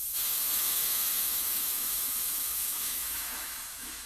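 Pressurised air hissing out of a pump-up weed sprayer rigged as an engine oil primer. The tank is being emptied of its roughly 30 PSI charge, and the hiss fades away as the pressure drops near the end.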